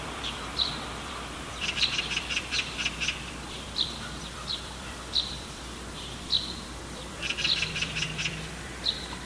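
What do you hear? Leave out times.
Small birds chirping.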